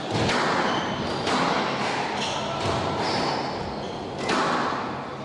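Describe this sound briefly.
Squash rally.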